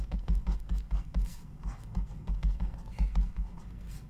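Stylus writing on a drawing tablet: an irregular run of light taps and scratches with dull thuds under them as each letter is drawn.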